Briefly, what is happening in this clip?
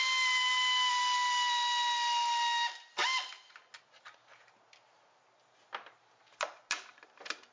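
Air ratchet spinning off the two 10 mm nuts that hold the engine's plastic top cover.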